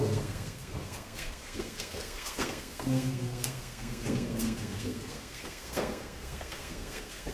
Synagoge, Dzierżoniów, Polen - into the Synagogue
on the way into the synagogue, we are passing a christian church service. As Rafael told us, the place is open to everybody.
(Sony PCM D50)
21 October, ~12:00